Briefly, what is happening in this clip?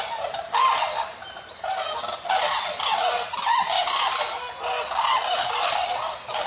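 A large mixed flock of red-crowned cranes and white-naped cranes calling, with many loud calls overlapping in a continuous chorus.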